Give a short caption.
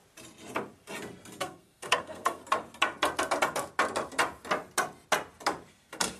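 A series of sharp knocks.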